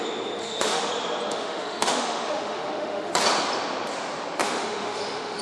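Badminton rackets striking a shuttlecock in a rally, five sharp echoing hits about every second and a quarter.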